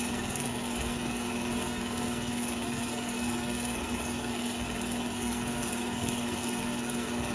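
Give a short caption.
16mm film projector running: a steady mechanical whir with a constant hum that does not change.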